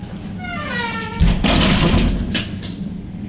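An interior door swinging shut: a brief falling squeak, then a heavy thud as it closes about a second in, followed by a few faint clicks of the latch.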